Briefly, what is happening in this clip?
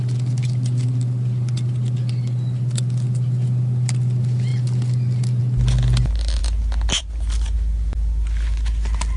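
Light clicks and crinkles of clear plastic binder envelopes being handled and fitted into a faux-leather ring binder, over a steady low hum.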